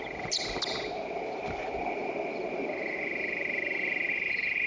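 Night insect chorus with crickets trilling steadily in a high, finely pulsing tone. About half a second in come two short, high sweeping chirps.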